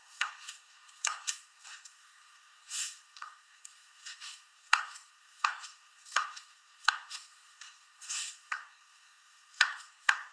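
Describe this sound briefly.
Kitchen knife slicing shiitake mushrooms on a bamboo cutting board.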